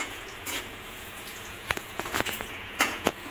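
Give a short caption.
Steel spoon clinking and scraping against a metal kadhai while stirring dry fruits frying in ghee, with a faint steady sizzle underneath. The knocks come irregularly.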